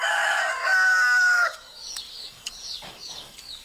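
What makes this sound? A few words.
rooster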